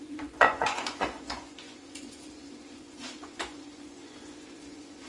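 Metal tongs and a glass baking dish clinking: a quick run of sharp clinks about half a second in and a few more near the middle. Under them, chicken sizzling as it sautés in a frying pan, with a steady low hum.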